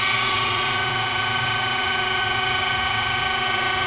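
A surface grinder's wheel and the motor-driven electric centers running, grinding the outside of a hardened steel drill bushing on a mandrel. The sound is a steady whine of several tones over a high hiss.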